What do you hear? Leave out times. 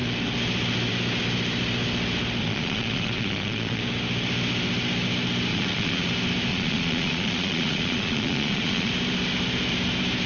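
Piper Cherokee's piston engine and propeller droning steadily in cruise, heard from inside the pilot's headset ear cup.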